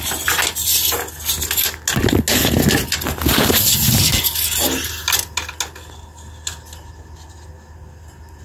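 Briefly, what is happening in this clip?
Handling noise from a steel tape measure held against PVC drain pipe while the phone is moved about.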